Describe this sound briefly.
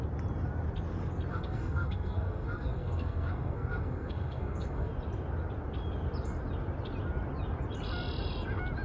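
Geese honking now and then, with small birds chirping, over a steady low rumble.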